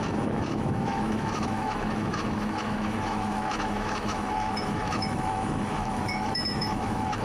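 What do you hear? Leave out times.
Bicycle riding along a paved path: steady tyre-rolling and wind noise on a handlebar-mounted camera's microphone.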